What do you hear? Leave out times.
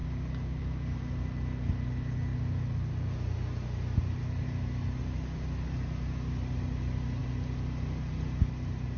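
Pressure washer's engine running steadily while water sprays from a wand on an extension pole, with a few light clicks.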